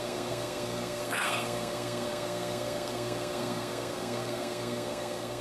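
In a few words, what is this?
electrical hum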